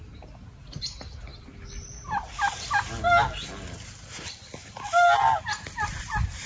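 Domestic fowl calling: a bout of rapid, wavering calls about two and a half seconds in, then a louder bout about five seconds in.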